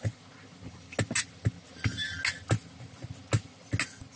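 Hand kneading a soft potato and paneer mixture in a stainless steel plate: irregular sharp clicks and taps, about two a second, with a brief scrape of the mixture against the metal a little past halfway.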